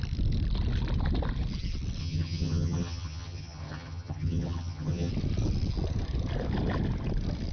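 Wind buffeting the microphone in uneven low rumbling gusts, easing off briefly near the middle.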